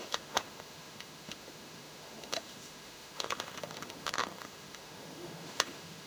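Metal spoon clinking and scraping against a plastic tub while stirring milk: a few separate sharp clicks, with a quick run of small clicks about three to four seconds in.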